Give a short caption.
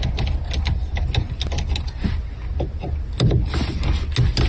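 Irregular small clicks, taps and rattles of a hand tool and plastic trim as the cruise control switch is unscrewed and worked loose from a Toyota Corolla steering wheel, over a steady low hum.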